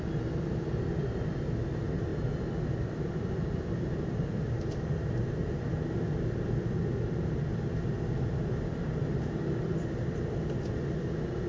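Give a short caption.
Steady cabin noise of a Boeing 747-400 descending on approach, heard from a window seat beside the wing: a low, even roar of engines and airflow with no change in level.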